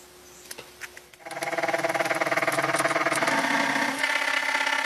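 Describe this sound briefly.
Machine tools cutting brass: lathe and gear-cutting spindles running in several short passages, each a steady whine at its own pitch, broken by brief quiet gaps where the clips change.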